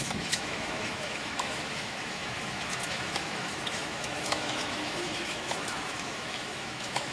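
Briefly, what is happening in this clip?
Spectators' voices chattering in the stands of a tennis stadium, with faint sharp ticks of the ball being struck on court.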